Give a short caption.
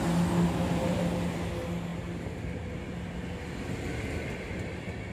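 Electric passenger train pulling in past the platform.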